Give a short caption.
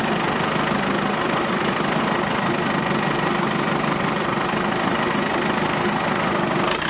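Loader tractor's engine running steadily while it lifts and pushes a car onto a trailer.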